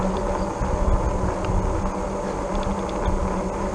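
Rad Power Bikes RadRover fat-tyre e-bike riding over asphalt: wind buffeting the microphone and tyre rumble, with a steady low hum from the rear hub motor.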